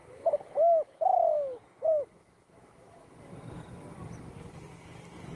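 Spotted dove calling: one phrase of four coos in the first two seconds, the third note the longest and falling in pitch.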